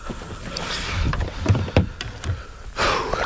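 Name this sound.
kayak paddle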